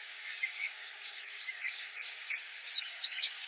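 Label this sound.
reed warbler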